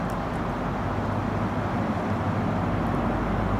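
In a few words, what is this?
train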